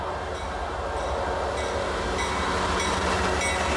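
Canadian National freight train's diesel locomotives approaching and passing close by, the engine rumble growing steadily louder. Over it, a locomotive bell rings in even strokes.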